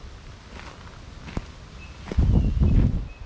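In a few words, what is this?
footsteps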